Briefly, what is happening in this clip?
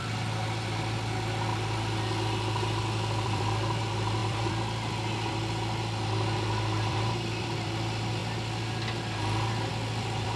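JCB 3DX backhoe loader's diesel engine running steadily as the backhoe digs and loads soil, a continuous low hum with little change in level.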